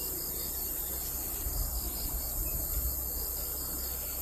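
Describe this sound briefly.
Insects chirping and trilling steadily in a high, evenly pulsing chorus, over a low rumble.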